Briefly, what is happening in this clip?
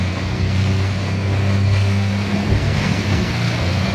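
Wind buffeting the microphone over the rush and slap of choppy sea water from aboard a small center-console motorboat.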